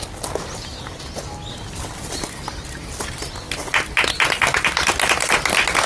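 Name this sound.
crowd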